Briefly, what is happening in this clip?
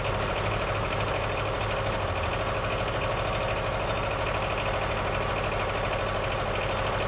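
Kohler 17 hp diesel engine of a Wood-Mizer LT15 sawmill running steadily at low speed.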